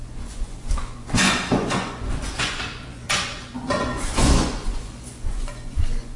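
Several separate knocks and clunks of a cabinet drawer being opened and shut and plates being handled.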